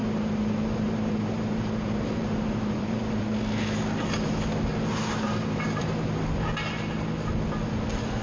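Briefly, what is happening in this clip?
Workshop noise from work on a trailer concrete pump: a steady low hum under scattered metal clanks and knocks of tools on the machine.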